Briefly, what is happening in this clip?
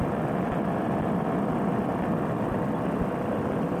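Fresh Breeze Monster two-stroke paramotor engine and propeller droning steadily at cruise power in flight, mixed with wind rush.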